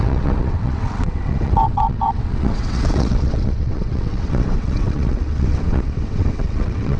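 Yamaha XT660Z Ténéré single-cylinder engine running at road speed, with heavy wind rush on the microphone. Three short beeps sound about one and a half seconds in.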